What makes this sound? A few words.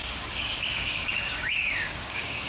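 birds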